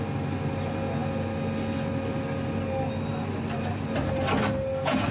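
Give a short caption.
JCB 3DX backhoe loader's diesel engine running steadily with a constant whine, as its bucket breaks a brick wall.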